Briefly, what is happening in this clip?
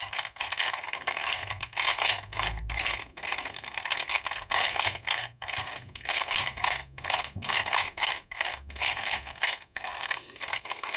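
Rapid, irregular plastic clicking and clacking of a 3x3 Rubik's cube as its layers are turned quickly, one turn after another, while it is being solved.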